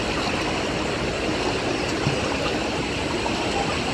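Shallow rocky river flowing steadily over stones.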